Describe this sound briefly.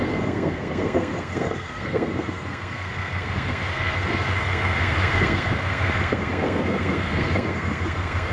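Harbour tug's diesel engines working hard against a container ship's hull: a steady low drone.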